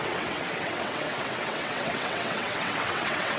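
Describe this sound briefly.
Waterfall: water pouring down and splashing onto rock, a steady rushing noise.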